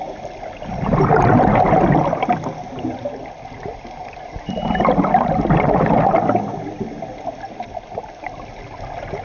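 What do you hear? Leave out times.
Scuba diver breathing through a regulator underwater.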